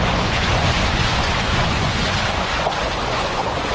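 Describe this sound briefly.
Steady rush of whitewater and spray around a sea kayak's bow as it surfs a breaking wave, heard close up at the bow with a low rumble on the microphone.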